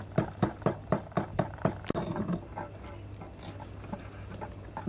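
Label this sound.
knocking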